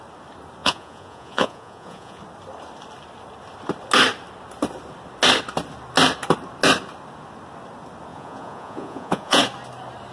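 Hand staplers driving staples through house wrap into plywood sheathing: about ten sharp snaps at irregular intervals, several in quick pairs.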